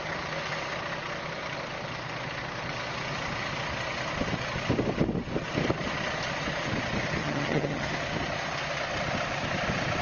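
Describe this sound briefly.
Diesel engine of a Volvo semi tractor running steadily at low speed as it slowly pulls a heavy trailer carrying a boat.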